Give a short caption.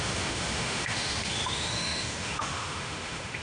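Steady rain falling.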